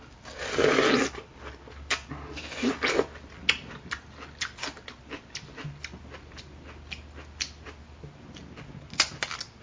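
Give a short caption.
Close-miked biting and wet chewing of fresh watermelon: crisp crunches and juicy clicks.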